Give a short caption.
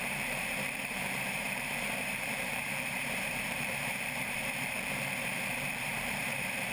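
Single-engine propeller plane in steady cruise: the engine and propeller drone on without change, mixed with rushing wind noise on the microphone.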